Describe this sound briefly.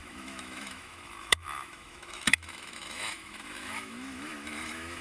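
Dirt bike engine on trail riding, its revs rising and falling again and again as the rider works the throttle over uneven single track.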